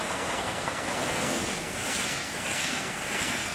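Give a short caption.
Freight train of double-deck car-transporter wagons, hauled by an electric locomotive, passing through a station at speed.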